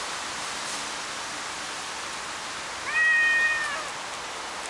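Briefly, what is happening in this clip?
Two tabby tomcats squaring off, trading threat yowls.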